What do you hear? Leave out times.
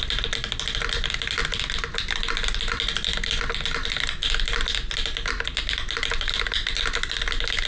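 Fast, continuous typing on a custom mechanical keyboard with lubed, filmed Gateron X linear switches in a full aluminium plate, no foam, and GMK doubleshot ABS keycaps.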